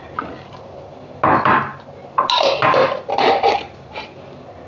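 Glass jars and their metal lids clinking and knocking on a stone countertop as they are handled: a knock about one and a half seconds in, then a sharp click and a short run of clatters.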